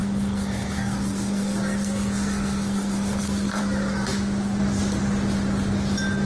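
Knife cutting through a lime onto a wooden chopping board: two light knocks about half a second apart near the middle, over a steady low hum.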